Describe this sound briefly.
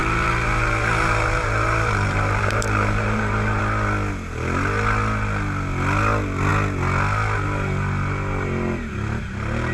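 ATV engine revving up and down over and over as the quad works through deep mud and water.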